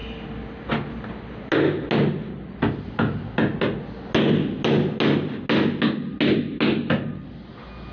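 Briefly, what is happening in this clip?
Large wall tile being tapped repeatedly to bed it into the tile adhesive.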